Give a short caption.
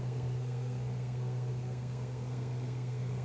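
Steady drone of a small propeller plane's engine heard inside the cabin: a strong low hum that holds the same pitch throughout.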